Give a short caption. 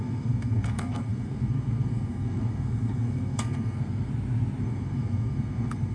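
Irregular plastic clicks and taps from a Road Rippers toy fire truck being handled and its light-and-sound button pressed, over a steady low hum. The truck's sound unit gives nothing: only its lights work.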